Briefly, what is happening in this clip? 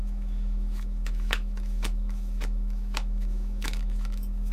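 Tarot cards handled on a table: soft clicks and flicks as cards are slid through the deck.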